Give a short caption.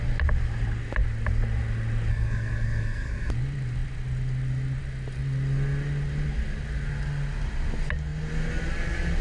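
Mazda2's 1.5-litre four-cylinder engine heard from inside the cabin at speed on a wet track, droning at fairly steady revs that shift now and then, over a low road and tyre rumble.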